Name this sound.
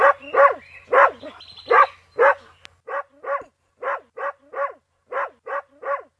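dog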